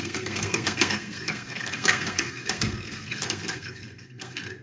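Wire whisk beating milk and custard powder in a small metal saucepan: quick, repeated clinks and scrapes of the wires against the pan. It stops abruptly near the end.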